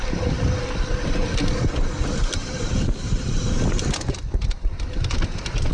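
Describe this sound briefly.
Mountain bike riding fast down a dirt and gravel trail: tyres rolling over dirt and loose stones and the bike's chain and parts rattling and knocking over the bumps, with wind buffeting the camera's microphone.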